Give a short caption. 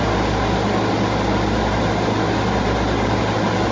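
Steady room noise: a constant low hum under an even hiss, with no distinct events.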